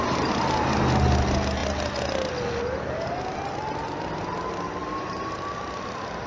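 A siren wailing slowly with a single tone that falls over about three seconds, rises again over the next three and starts to fall near the end, over street noise and a low hum.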